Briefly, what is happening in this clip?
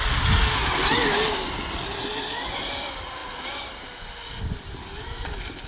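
Electric brushless 6S radio-controlled cars running hard on asphalt. Their motors whine, rising and falling in pitch with each burst of throttle, and it gets louder as a car passes close by.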